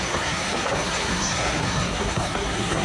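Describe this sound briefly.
A steam-hauled passenger train running past and climbing away.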